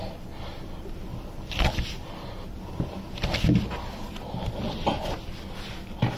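Bread dough being kneaded by hand on a worktop: soft thumps and squishes as the dough is folded and pressed down, about four times, the loudest just past the middle. The dough is being worked to build its gluten until it is smooth and even.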